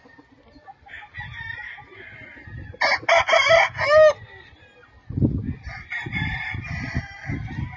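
A gamecock crows once, about two and a half seconds in, a loud crow lasting about a second and a half. Softer clucking from chickens comes before and after it.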